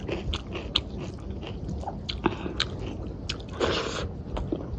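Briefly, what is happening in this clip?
A person chewing mouthfuls of rice, black dal and vegetables eaten by hand, with many short mouth clicks and a few louder bites.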